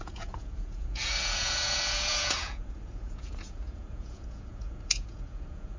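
The small electric motor of a rechargeable salt and pepper mill runs with a steady buzzing whine for about a second and a half, then stops abruptly. Light handling clicks come before it, and a sharp click follows a couple of seconds later.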